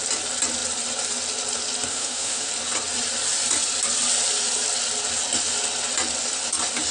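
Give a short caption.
Chopped onions and tomatoes sizzling in oil in a pan, stirred with a metal spatula that knocks and scrapes against the pan now and then.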